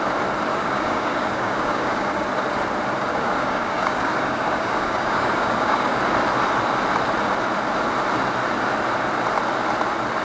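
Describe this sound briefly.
Steady road and engine noise of a car driving at motorway speed.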